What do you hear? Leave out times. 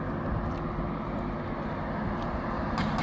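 A car driving along.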